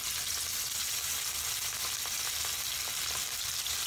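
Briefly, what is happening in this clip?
Pieces of catla fish frying in hot oil in a pan.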